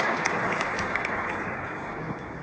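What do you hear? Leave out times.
Applause from the audience and performers.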